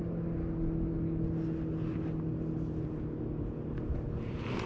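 Steady mechanical hum of a motor or engine running at a constant pitch, over a low rumble, with a short rush of hiss near the end.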